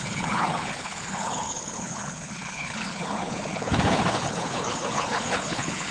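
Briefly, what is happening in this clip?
Military helicopter running low overhead with a high turbine whine.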